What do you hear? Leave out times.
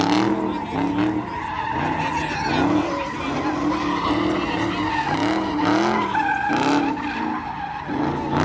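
A car doing donuts: its engine revs rise and fall over and over while the tyres squeal steadily against the pavement.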